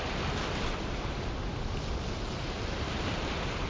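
Ocean surf washing up the beach, its hiss swelling twice as waves run in, with wind buffeting the microphone.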